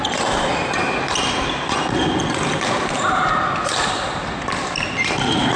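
Badminton rackets striking a shuttlecock during a fast rally, a series of sharp, irregular hits, along with players' shoes moving on the court mat.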